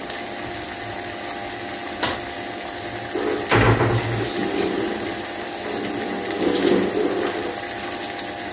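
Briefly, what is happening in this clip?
Chicken pieces deep-frying in hot sunflower oil in a metal kadai: a steady sizzle, with a few sharp clicks.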